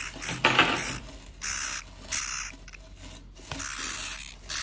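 Scratchy scraping and rustling in a series of short bursts, each lasting under a second, with brief pauses in between.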